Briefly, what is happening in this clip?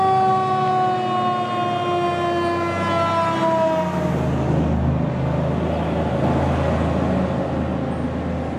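Fire truck sirens: a long siren wail sliding slowly down in pitch.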